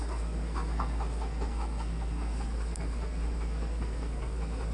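Rottweiler–German Shepherd mix dog panting with its mouth open and tongue out, a steady run of quick breaths. A single sharp click sounds about three seconds in.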